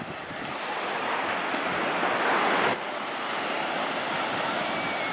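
Ocean shorebreak: a wave breaking and white water rushing against the rocks, a continuous hiss of surf that grows louder toward about halfway through, then drops off sharply.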